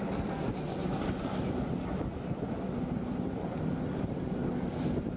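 Jet ski engines running at speed across choppy water, a steady drone, with wind buffeting the microphone.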